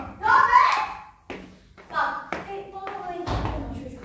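Voices calling out without clear words, mixed with a few sharp taps of footsteps going down wooden stairs.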